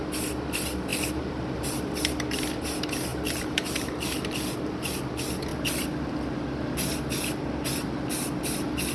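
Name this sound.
spray can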